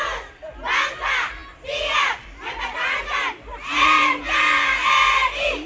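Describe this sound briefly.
A troop of schoolgirls shouting marching chants in unison over a crowd of onlookers.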